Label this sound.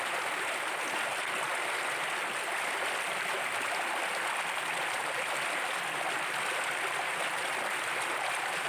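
stream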